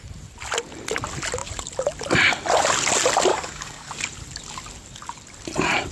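Water sloshing and splashing close to the microphone, with a few sharp knocks about half a second in and louder splashing bursts about two and a half seconds in and again near the end.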